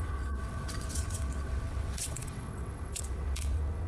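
A steady low hum with faint sustained tones above it, and a few short sharp clicks: one about two seconds in and two more about a second later.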